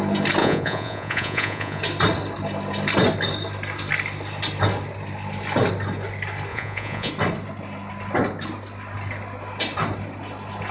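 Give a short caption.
Flat-plate blister packing machine running through its intermittent cycle.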